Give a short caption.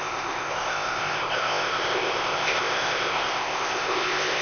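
LiAZ-5256.25 city bus's diesel engine running steadily, heard inside the bus, with a thin high whine that wavers in pitch.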